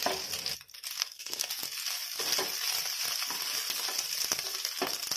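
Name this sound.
frying pasta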